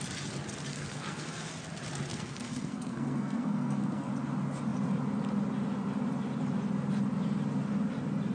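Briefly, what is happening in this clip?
Metal chain leashes jingling and clinking, with dog claws clicking on pavement.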